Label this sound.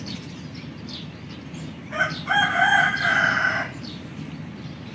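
rooster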